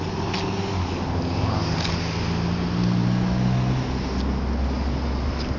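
Street traffic: steady road noise, with a passing car's low engine hum standing out from about a second in until about four seconds.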